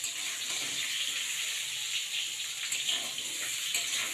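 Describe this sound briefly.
Potato wedges sizzling in hot oil in a steel kadai.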